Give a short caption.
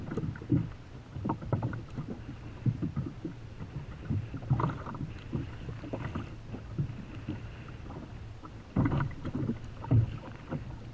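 Choppy sea slapping against the hull of a Feelfree Lure 13.5 sit-on-top fishing kayak, with irregular knocks and thumps and some wind on the microphone.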